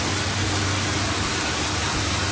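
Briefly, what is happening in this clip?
Yanmar YH590 combine harvester working through rice, its diesel engine and threshing machinery giving a steady, loud drone with a low hum underneath.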